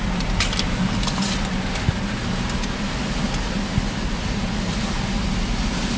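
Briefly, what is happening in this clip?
Car engine idling, heard from inside the cabin as a steady low hum.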